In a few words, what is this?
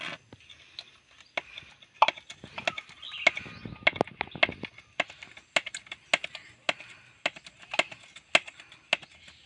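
grease gun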